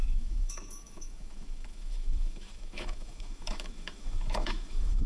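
Small metallic clicks and taps as a flat-blade screwdriver works the retaining clip on the ball-socket end of a Jeep Commander rear hatch gas strut, with a short metallic ring about half a second in and a louder click near the end.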